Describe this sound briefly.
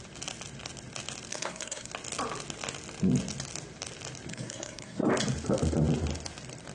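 Wild boar meat crackling in its fat on a hot grill pan, an irregular scatter of small pops.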